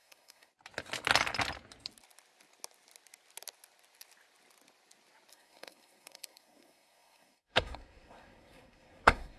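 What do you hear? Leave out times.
Masonry work: loose stones clinking and scraping as they are set into wet mortar.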